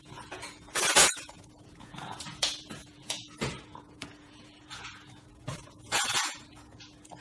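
A toddler's red plastic spoon scraping and tapping against a plastic plate in a handful of short scrapes and clicks, the loudest about a second in.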